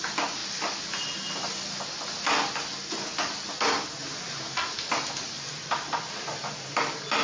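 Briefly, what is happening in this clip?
A spatula knocking and scraping against a frying pan while thick carrot halwa is stirred to mix in fried cashews, almonds and raisins.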